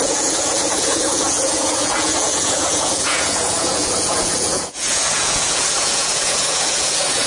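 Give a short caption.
Hypertherm Powermax85 air plasma torch cutting through 1-inch AR-400 steel plate: a steady, loud hiss of the arc and compressed air, broken by two very short gaps.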